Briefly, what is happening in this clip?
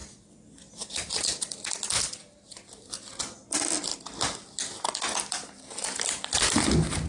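Clear plastic packaging crinkling and tearing as it is worked open by hand, in irregular bursts of crackling with short pauses.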